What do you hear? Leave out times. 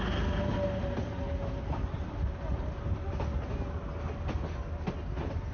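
Passenger train running on jointed track, heard from aboard: steady rumble with the clickety-clack of wheels over rail joints.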